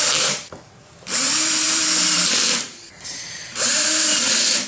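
Cordless drill/driver driving screws into a plywood deck to fasten motor controllers down, in three short runs with quiet gaps between them. Its motor whine rises as each run starts.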